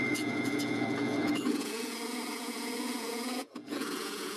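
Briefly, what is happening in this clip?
Hole saw grinding its way through a steel plate, a steady rasping cut under a running spindle, broken off briefly a few times.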